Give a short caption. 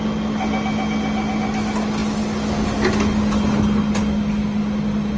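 Siemens C651 metro train standing at an underground platform with its doors open, its onboard equipment giving a steady low hum over the bustle of passengers boarding.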